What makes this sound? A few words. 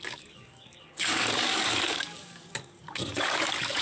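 water splashing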